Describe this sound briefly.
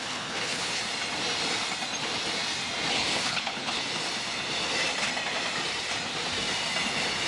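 A high-speed freight train passing close by at speed.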